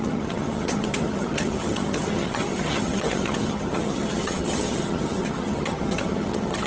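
Hands pressing and smoothing a stick-on protective pad onto the plastic shell of a Ninebot One Z10 electric unicycle: scattered light clicks and taps, several a second, over a steady low hum.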